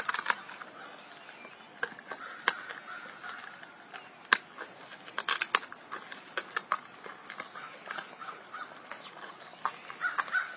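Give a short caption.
Young golden tabby tiger gnawing a bone: irregular crunches and sharp cracks as its teeth work the bone.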